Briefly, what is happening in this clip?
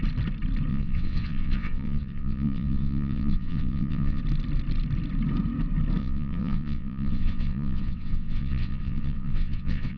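Steady low rumble of a running vehicle engine, its pitch nearly unchanged throughout.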